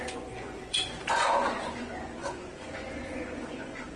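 A metal ladle strikes a pressure cooker once, sharply, about a second in, followed by a short scraping rustle as cooked rice is stirred in the pot.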